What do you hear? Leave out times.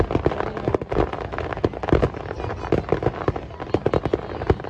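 Fireworks display.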